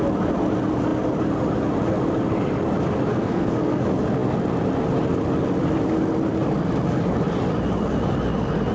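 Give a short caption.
Police squad car siren sounding continuously in a fast, repeating rise and fall during a high-speed pursuit, over the steady note of the car's engine running hard and road noise.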